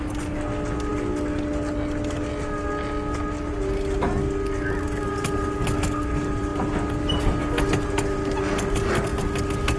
Viña del Mar, Valparaíso, Chile - Tsonami sound performance at laguna Sausalito
Viña del Mar, laguna Sausalito, sound performance for 16 instruments on pedal boats, by Carrera de Música UV and Tsonami artists
(Sony PCM D50, DPA4060)